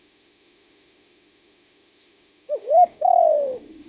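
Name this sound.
spotted dove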